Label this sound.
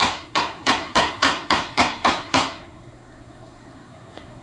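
hammer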